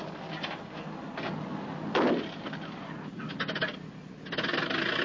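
Light propeller aircraft's engine running, with scattered clicks and knocks, swelling to a loud rushing noise about four and a half seconds in as it powers up.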